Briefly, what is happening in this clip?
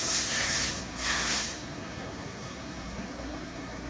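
Screwdriver turning the worm-drive screw of a hose clamp on a radiator hose.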